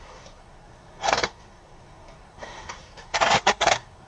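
Cardstock sheets being handled: a short papery rustle a little over a second in, a faint one near three seconds, then a louder cluster of three quick rustles near the end as the card is lifted and folded.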